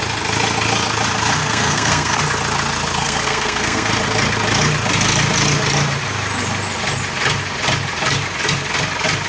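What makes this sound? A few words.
jeep engine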